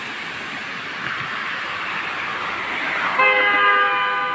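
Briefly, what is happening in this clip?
Steady rushing noise of a river in heavy flood.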